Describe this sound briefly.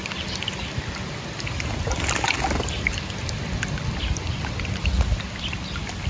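Small bubbler fountain in a stone birdbath running, water trickling and splashing over the rocks with small irregular surges.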